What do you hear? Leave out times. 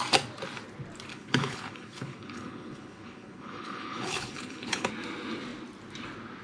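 Knife cutting a fillet from a sea bass along the backbone on a plastic chopping board: quiet scraping and slicing with a few sharp clicks as the blade meets bone or board.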